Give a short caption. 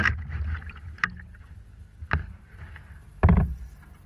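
Knocks and bumps on a fishing kayak's hull as the angler shifts his weight and moves around in it, carried straight to the boat-mounted camera: about six separate knocks.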